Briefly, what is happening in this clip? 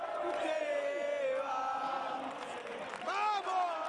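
Football supporters in the stands singing a chant together, a large crowd of voices singing without pause, loud and close to the microphone.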